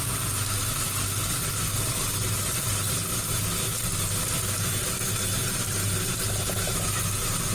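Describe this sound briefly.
Kitchen mixer tap running, a steady stream of water splashing into a stainless steel sink basin.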